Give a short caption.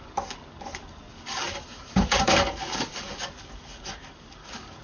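Timber and a handsaw being handled on a work bench: scattered light knocks and scrapes.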